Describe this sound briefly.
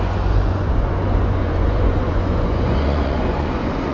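Street traffic noise, a steady low rumble of passing vehicles.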